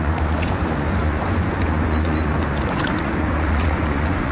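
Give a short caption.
Outdoor wind on the microphone.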